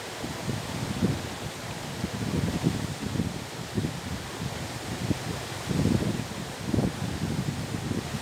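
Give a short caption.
Makhuntseti waterfall: a steady rush of water falling over rock onto boulders, with uneven low rumbling underneath.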